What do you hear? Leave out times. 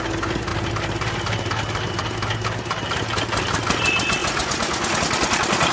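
Diesel engine driving a sugarcane crusher, running steadily with a rapid knocking beat.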